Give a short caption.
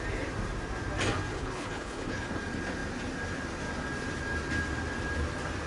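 Garaventa/SISAG funicular car running along its track: a steady rumble with a steady high whine held throughout.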